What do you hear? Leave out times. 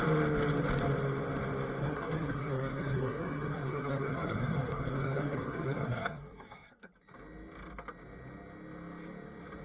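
Radio-controlled boat's motor heard up close from on board, whining at speed over a hiss of water.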